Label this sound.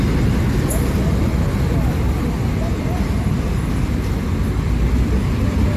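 passenger train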